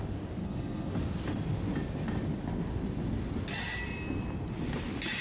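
Freight train of tank cars rolling past below, a steady rumble with sharp clicks of wheels over the rail joints. Twice, about three and a half seconds in and again near the end, the wheels give a loud, high squeal on the rails.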